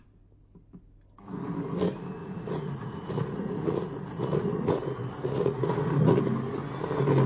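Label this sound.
hand blender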